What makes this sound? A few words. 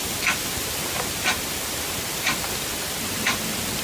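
clock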